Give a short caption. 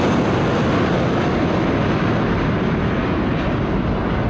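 Twin-engine Airbus A320-family jet airliner at take-off power, lifting off and climbing out overhead.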